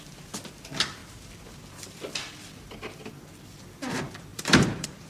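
A few light knocks and clicks, then a heavier thud near the end, typical of a door being shut.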